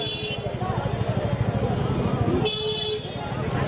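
Vehicle horn honking twice in street traffic: the first honk ends about half a second in, and a shorter one comes near three seconds. Voices and the low rumble of traffic run underneath.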